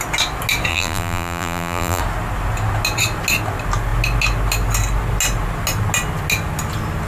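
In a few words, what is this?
glass bowl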